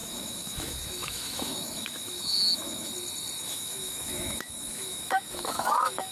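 Butane gas canister of a portable camping stove being handled and fitted onto the stove, giving a few sharp metallic clicks and a short clatter near the end, over a steady chirring of night insects.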